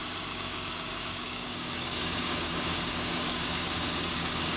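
Honda Odyssey's 3.5-litre V6 idling steadily, its serpentine belt driving a newly fitted alternator. The hum grows a little louder about two seconds in.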